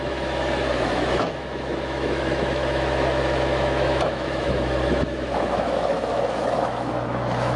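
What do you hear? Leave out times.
Kubota four-cylinder diesel of a Bobcat 773 skid steer running steadily, with a few short knocks along the way.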